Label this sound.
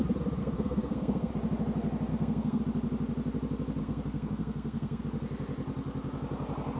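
motorcycle engine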